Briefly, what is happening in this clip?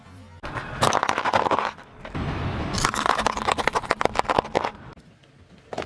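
A car tyre rolling over and crushing plastic objects on asphalt: a packet and a hard plastic case crack and crunch under the wheel. The crushing comes as several separate bursts of crackling.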